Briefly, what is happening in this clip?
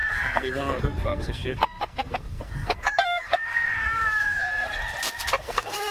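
Game roosters crowing and chickens clucking, with many calls overlapping throughout.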